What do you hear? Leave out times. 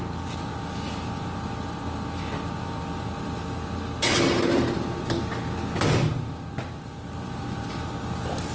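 Kitchen clatter: a series of sharp knocks and bangs, about six in all, from a metal baking tray and cupboard or oven doors being handled, over a steady hum.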